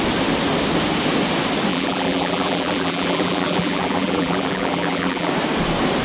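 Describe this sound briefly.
Loud, steady rushing of a waterfall cascading over rocks into a pool.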